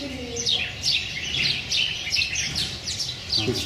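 Small birds chirping busily: short, high chirps that fall in pitch, several a second, without a break.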